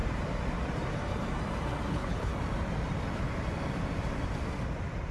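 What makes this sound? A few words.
river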